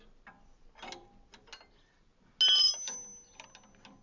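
Steel spanner clicking and clinking on the clutch shaft pinch bolt of a Ferguson TE20 as it is done up tight, with one loud ringing clang of metal about two and a half seconds in.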